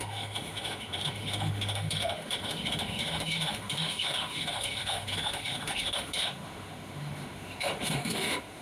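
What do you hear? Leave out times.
Metal tongs clinking and scraping against a pot as pork chops are turned in hot oil, with the meat sizzling.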